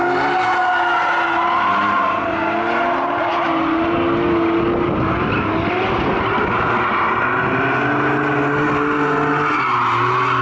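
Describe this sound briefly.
BMW E30 drift car sliding sideways through bends, its engine revving up and down over and over while the rear tyres squeal.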